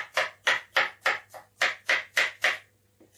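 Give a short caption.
Kitchen knife cutting tomato on a cutting board.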